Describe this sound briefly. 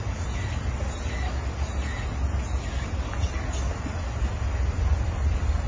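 Steady wind noise on the microphone, a low rumbling hiss.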